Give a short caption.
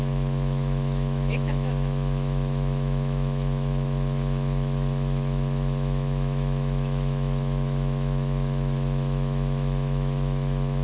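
Steady electrical mains hum in the audio feed: a constant low buzz with evenly spaced overtones that does not change.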